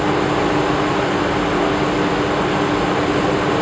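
Room tone: a faint steady hiss with a low, constant hum underneath, and no distinct sound events.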